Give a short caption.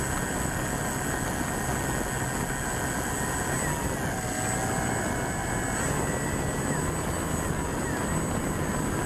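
Brushless electric motor and propeller of an E-Flite Timber RC plane whining, heard from a camera on the plane's belly, with heavy air noise over the microphone. The whine's pitch rises and falls several times with throttle changes.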